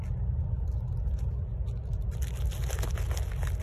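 Crinkling and crunching handling noise, sparse at first and dense from about two seconds in, over a steady low rumble.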